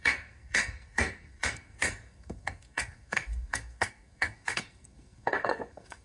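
Knife being struck into a piece of wood to split it open: about a dozen sharp knocks, roughly two a second, the first ones loudest and each with a short ring, then a brief clatter about five and a half seconds in.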